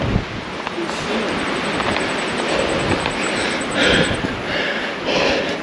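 Steady hiss of light rain on a mountain trail, with a hiker's hard breathing coming in quick, regular puffs from about three and a half seconds in.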